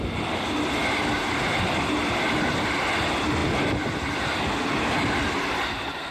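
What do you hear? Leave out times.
313 series electric multiple unit passing close by.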